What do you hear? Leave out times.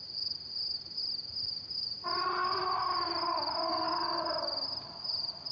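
Crickets trilling steadily at a high pitch through the night air.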